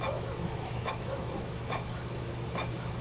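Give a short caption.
Canon G1010 inkjet printer printing a nozzle check pattern.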